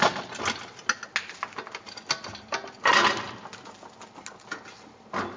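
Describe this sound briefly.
Seized, rusted wheel bearing being pressed out of the steering knuckle by a hydraulic hub puller.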